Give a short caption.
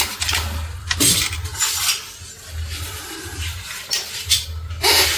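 Small tools and parts of a smartphone being handled during disassembly: scattered light clicks and short scrapes.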